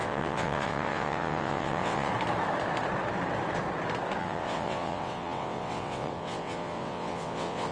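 Lionel Santa Fe O-gauge model freight train running on its track: a steady rolling rumble of metal wheels on rail, scattered with sharp clicks, that comes in suddenly and keeps going.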